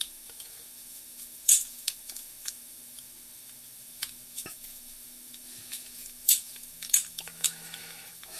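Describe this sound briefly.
Flush cutters snipping the excess leads of freshly fitted capacitors on a small circuit board: several sharp snips at uneven intervals.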